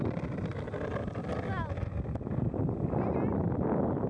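Wind buffeting the microphone, a steady low rumble, with faint distant voices over it.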